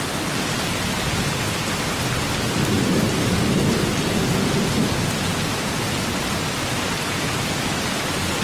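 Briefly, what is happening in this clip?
Steady rain falling in a thunderstorm.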